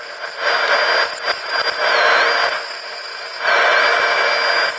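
Rotary tool with a grinding-stone bit running at high speed with a thin whine, grinding down the glass nipple on the back of a gas-filled numeric display in three short bouts. The whine dips in pitch twice as the bit is pressed onto the glass.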